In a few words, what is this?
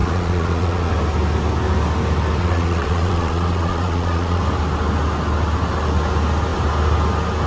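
combine harvester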